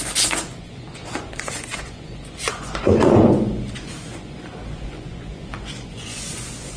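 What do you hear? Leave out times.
Laptop packaging being unpacked by hand: cardboard knocking and scraping.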